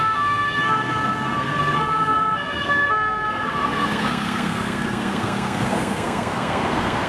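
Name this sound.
police siren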